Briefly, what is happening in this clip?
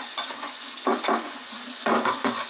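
Kitchen faucet running steadily into a sink while dishes are washed by hand.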